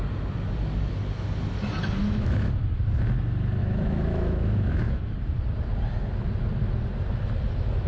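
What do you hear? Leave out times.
Steady low rumble of a motorbike ridden slowly along a city street, with road traffic going past.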